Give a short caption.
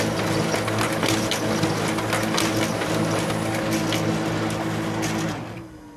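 HP LaserJet laser printer running its paper path test: motors and paper-feed rollers running with a steady hum and frequent clicking.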